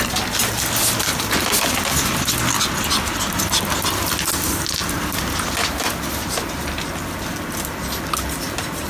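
Chihuahuas scampering: a light patter of paws and clicking claws, with scattered sharp taps and a cluster of them about one and a half seconds in.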